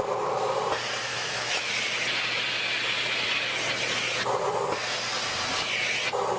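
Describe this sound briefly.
Dyson vacuum cleaner running steadily as its nozzle is worked over a cat's coat.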